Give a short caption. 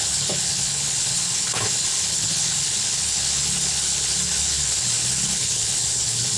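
Diced pork, onion, tomato and garlic sizzling in hot oil in a wok, with a spatula scraping and knocking against the pan as the food is stirred. The knocks come often for most of the stretch.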